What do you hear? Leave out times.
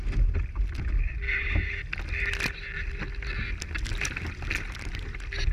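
Water rushing and splashing along the hull of a Lintel IOM radio-controlled sailing yacht as it sails through choppy water, with wind rumbling on the stern-mounted camera's microphone and frequent sharp spray hits.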